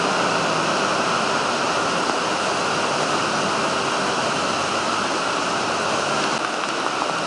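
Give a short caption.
Heavy downpour and rainwater running in a flooded street: a steady, even rush of water.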